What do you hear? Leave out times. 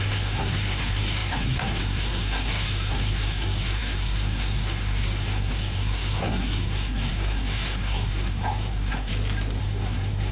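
Sliced mushrooms and bell peppers sizzling in olive oil in a frying pan, stirred with a wooden spatula that knocks and scrapes against the pan.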